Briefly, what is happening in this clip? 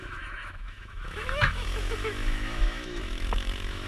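Kawasaki KLX110 pit bike's small single-cylinder four-stroke engine running under load as it is ridden, its pitch rising and falling again and again with the throttle.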